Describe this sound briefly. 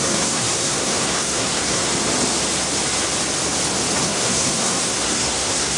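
Corn thresher running under load as ears of corn are fed in, a steady, even noise of the threshing drum with kernels pouring out and cobs and husk being thrown clear.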